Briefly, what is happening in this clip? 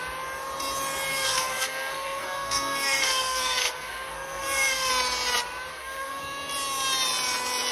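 Electric hand planer running and making repeated passes along a square spruce oar shaft to taper it, each cut adding a rasping burst over the motor's steady whine, which sags slightly under load.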